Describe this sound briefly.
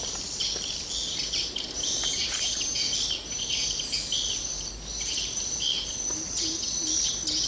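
Steady high-pitched insect chorus with scattered bird chirps around a swamp ditch.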